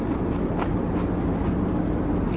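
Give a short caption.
A plastic 3x3 Rubik's cube being turned by hand: scattered light clicks of the faces turning, with a few sharper clacks, over a steady low hum.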